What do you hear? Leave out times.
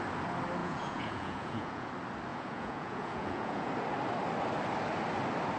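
Steady road traffic on the roadway beside the bridge underpass: a continuous noise of cars and other vehicles passing, with indistinct voices of people nearby.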